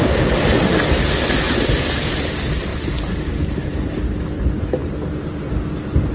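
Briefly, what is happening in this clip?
Iron ore rumbling and clattering as it is crushed in a 1600 TPH Kobelco gyratory crusher.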